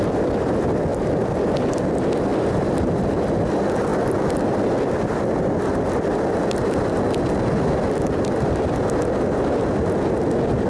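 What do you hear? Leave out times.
Steady rush of wind and road noise from a 2007 Triumph Sprint ST 1050 cruising at a constant speed, with the bike's engine running under it and no change in speed.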